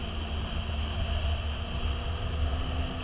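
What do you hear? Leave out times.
Motorcycle engine running at road speed, heard from the rider's seat over a heavy rumble of wind.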